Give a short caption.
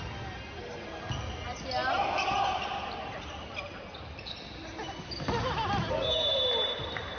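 Indoor volleyball rally.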